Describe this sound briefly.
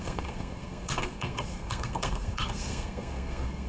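Typing on a computer keyboard.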